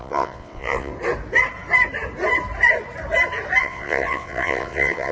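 Dogs barking in quick repeated short barks, about three a second, with a thin steady high whine underneath from about a second in.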